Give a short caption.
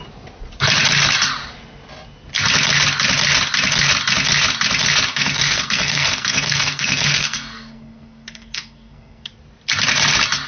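Olympia mechanical adding machine with its case off.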